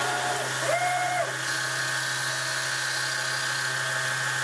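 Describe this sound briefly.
Home-made servo-driven CNC lathe cutting an aluminium ball: a steady machine whine of the spindle and drives.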